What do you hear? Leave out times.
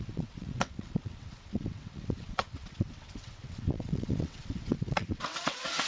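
A tree trunk being chopped by hand.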